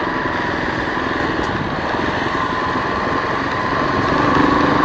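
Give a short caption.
Kawasaki KLR250 single-cylinder engine running under way, its pitch rising and falling as the throttle is opened and eased.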